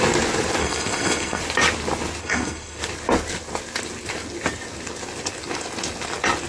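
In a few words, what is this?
cooking pot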